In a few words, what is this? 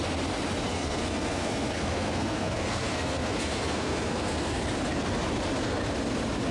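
freight train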